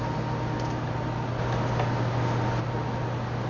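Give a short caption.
A steady low hum with an even hiss, unchanging throughout.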